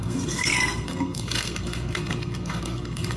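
Small clicks and clinks of kitchen items being handled on a countertop, with one brighter, briefly ringing clink about half a second in.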